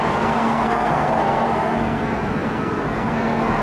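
Steady, even hum heard inside a parked car, with a faint low tone held under it.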